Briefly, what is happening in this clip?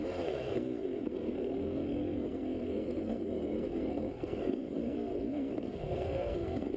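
Dirt bike engine under way on a rough trail, its pitch rising and falling again and again as the throttle is worked on and off.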